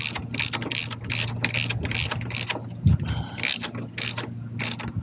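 Ratcheting torque wrench clicking in quick, slightly uneven ticks, several a second, as a bolt on a motorcycle's mid-control foot-peg mount is run down and torqued.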